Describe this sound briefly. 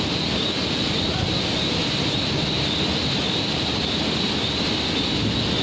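Steady, unchanging machinery din of a garment factory floor, with a constant hiss over a low rumble.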